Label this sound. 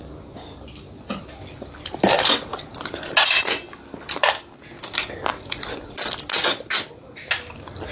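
snail eating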